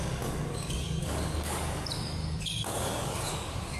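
Badminton doubles rally: sharp racket strikes on the shuttlecock, the loudest about two and a half seconds in, with short high squeaks of shoes on the court mat, echoing around a large hall.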